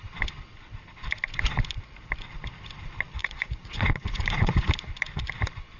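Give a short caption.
Mountain bike rattling over a bumpy dirt trail: a dense, irregular run of sharp clicks and knocks from the bike's chain and frame, over a low rumble of the tyres on dirt.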